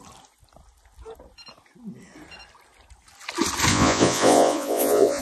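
A large northern pike thrashing and splashing at the surface as it is scooped into a landing net, the splashing starting suddenly about three and a half seconds in after a quieter stretch.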